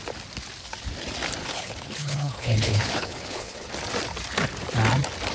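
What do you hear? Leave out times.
Dry leaves, twigs and undergrowth rustling and crackling as gloved hands push through the brush, with a few short low voice murmurs over it.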